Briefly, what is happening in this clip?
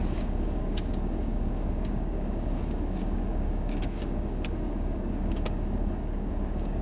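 Blizzard wind buffeting the microphone.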